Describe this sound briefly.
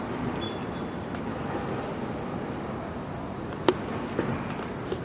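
Steady outdoor ambience of insects chirping.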